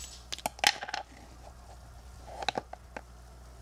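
Plastic lid of a TetraMin fish-flake tub being prised open: a quick cluster of sharp plastic clicks and crackles about half a second to a second in, then a few lighter clicks of the tub being handled near the end.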